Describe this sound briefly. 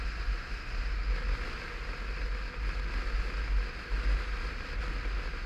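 Wind rushing and buffeting over a helmet-mounted camera on a moving motorcycle, with the bike's engine running steadily underneath at a constant cruising speed.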